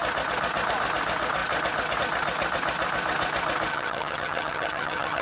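Two vintage Zetor 25 tractors' two-cylinder diesel engines idling together: a steady, rapid diesel knock.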